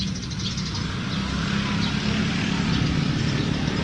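Steady low engine hum, like a motor vehicle running nearby, growing slightly louder, with a few faint bird chirps.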